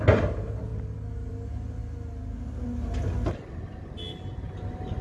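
Cat 320 hydraulic excavator's diesel engine running under load while the bucket digs into soil and rock, with a loud scrape and crash of earth and stones about a third of a second in and another strike near three seconds. About three and a half seconds in the sound drops abruptly to a quieter engine with a short clank.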